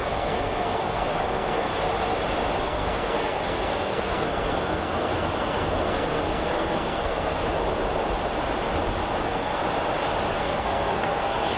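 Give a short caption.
Inside a Toronto subway car (Bombardier T1) under way: a steady loud rumble of wheels on rail with occasional clicks.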